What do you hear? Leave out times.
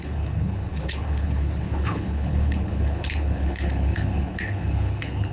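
Hard plastic shell and legs of a toy praying mantis being handled and pressed together: irregular sharp clicks and snaps over a low rumble.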